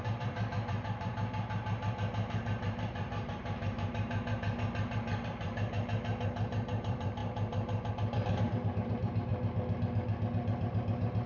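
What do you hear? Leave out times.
Royal Enfield Bullet 350's single-cylinder engine idling through its stock chrome silencer, a steady, even beat of exhaust pulses.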